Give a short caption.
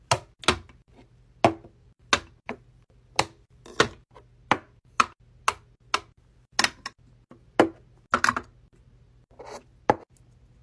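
Plastic and glass cosmetic bottles and tubes being set down one after another on plastic shelves and into an acrylic organizer.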